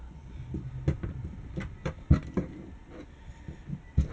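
Slime mixed with Play-Doh being pressed and kneaded by hand on a tabletop: irregular small clicks, pops and soft squishes, the sharpest about two seconds in.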